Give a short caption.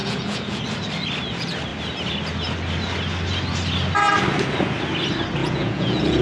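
Vehicle horns honking several times.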